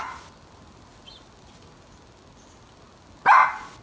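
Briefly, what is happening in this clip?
Cavalier King Charles spaniel puppy barking: short, sharp barks in quick runs of three or four with pauses between.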